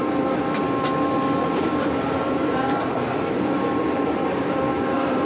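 Steady mechanical hum with several held tones over a noisy bed. A few sharp clinks of steel utensils against steel bowls sound around the first two seconds.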